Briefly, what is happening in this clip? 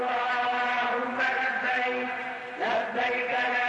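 A man's voice chanting an Arabic nasheed without instruments, in long held notes.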